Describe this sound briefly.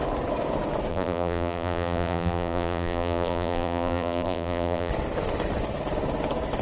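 Steady hum and rumble of a Dubai Metro train standing at the platform, heard through the station, with a few light knocks from hurried footsteps or the handheld phone.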